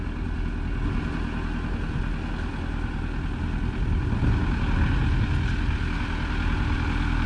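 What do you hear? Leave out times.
Farm tractor engine running steadily while pulling a McCormick-Deering grain binder through standing wheat, growing louder as it draws near, with the binder's working clatter mixed in.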